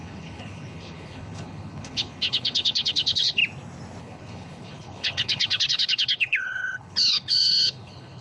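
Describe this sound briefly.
Common iora (sirtu, cipoh) singing about six bursts of rapid high trills, each ending in a short lower note, with a few clear whistled notes mixed in, over a faint low hum.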